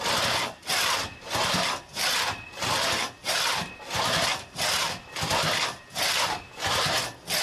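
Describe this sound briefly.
A 4.5-foot one-man Tuttle-tooth crosscut saw cutting through a gray birch log.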